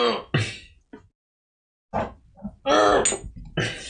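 A man's short wordless vocal sounds, hum- or grunt-like: one at the very start and a longer one about three seconds in, with near silence between.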